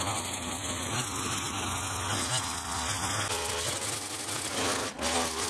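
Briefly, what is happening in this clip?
Backpack brush cutter with a nylon-cord trimmer head running at high revs, its small engine buzzing steadily while the spinning cord cuts wet grass.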